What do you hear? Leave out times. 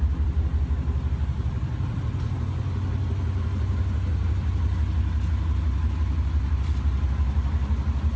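1996 Chevy pickup idling through a true dual straight-pipe exhaust with catalytic converters and long-tube headers: a steady, deep, pulsing exhaust note.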